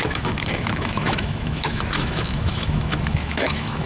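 Handling of a Jeep soft top's fabric and tailgate bar as the top is rolled under and snapped into place: a few sharp clicks and knocks, the loudest about three and a half seconds in.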